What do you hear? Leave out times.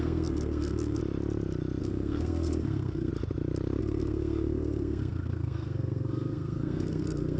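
Pit bike engine running steadily under throttle while riding rough off-road trail, with rattling and scraping from the bike over the ground.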